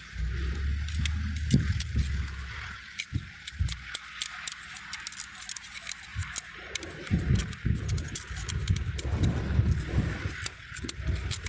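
Scattered small metallic clinks and rattles of hand work on a wheel loader's transmission parts, with irregular low rumbles and a brief steady low hum in the first few seconds.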